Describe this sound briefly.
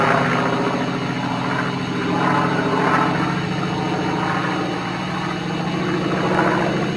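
North American B-25 Mitchell bomber flying overhead, its two Wright R-2600 radial engines giving a steady propeller drone with a pulsing beat.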